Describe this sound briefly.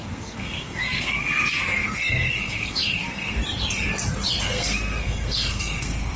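Small birds chirping faintly: many short, falling chirps.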